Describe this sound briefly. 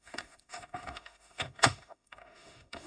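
Cardstock being handled and scored on a paper trimmer.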